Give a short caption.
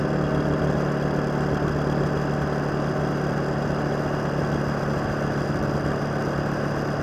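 Motorcycle engine running at a steady pitch while the bike cruises along, with no change in speed.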